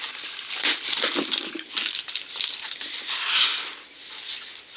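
Cardboard box and clear packing tape being handled: irregular crackling and crinkling, with the sharpest crackles about a second in and softer rustling later.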